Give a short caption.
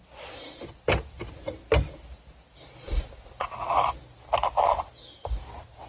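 Hand handling noises on a car's plastic interior trim: fingers rubbing and scuffing the centre console with dull knocks.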